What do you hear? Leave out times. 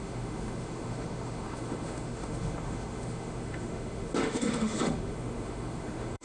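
Sardines in tomato sauce simmering in a stainless steel wok, a steady bubbling with a few sharper pops and clicks along the way.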